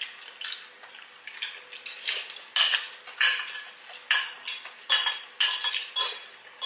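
Metal spoon and fork scraping and clinking against a ceramic plate during eating. Faint at first, then about ten sharp scrapes and clinks roughly every half second from about one and a half seconds in.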